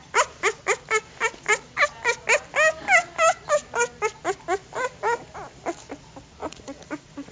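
Young puppies whimpering and squealing: a rapid run of short, high cries, several a second, thinning out in the last couple of seconds.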